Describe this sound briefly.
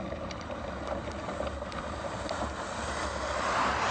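Wind and wet-tyre rolling noise from a bicycle-mounted camera on a rain-soaked road.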